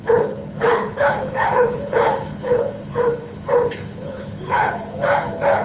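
Dog barking repeatedly: about a dozen sharp barks roughly half a second apart, with a short pause around three and a half seconds in, over a steady low hum.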